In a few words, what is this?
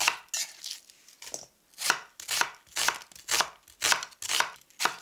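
knife chopping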